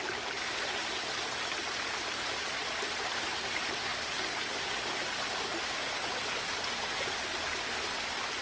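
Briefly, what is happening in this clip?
Garden waterfall water feature running: water falling and splashing in a steady, even rush.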